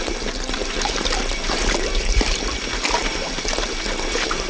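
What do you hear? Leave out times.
Water pouring from a thin plastic tube into a LEGO dump truck's bed, a steady splashing trickle as the bed fills, over the faint steady hum of the small electric motor driving the LEGO pump.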